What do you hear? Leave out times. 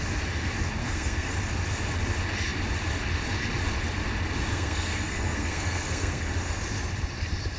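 Stand-up racing jet ski running hard at speed, its engine heard close from a camera mounted on the craft, mixed with rushing water and wind.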